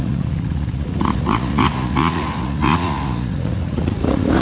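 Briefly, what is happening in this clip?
Yamaha trail bike engine running close up and being blipped, its pitch rising and falling.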